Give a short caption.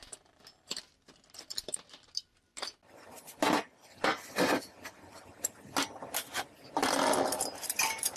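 Steel flat bar and square-tube pieces handled on a workbench and metal frame.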